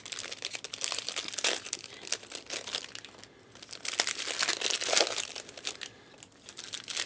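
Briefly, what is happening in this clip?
Crinkly plastic wrapping on trading card packaging being handled and torn open, in about four bursts of crackling separated by short pauses.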